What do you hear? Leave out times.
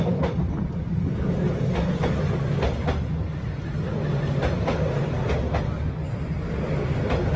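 Passenger train coaches passing at close range.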